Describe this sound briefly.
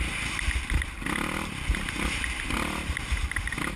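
Off-road motorcycle engine running hard at speed, with heavy wind buffeting on the helmet camera's microphone and scattered knocks from the rough trail.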